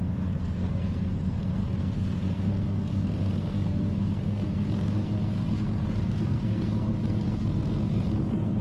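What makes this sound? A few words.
outboard engine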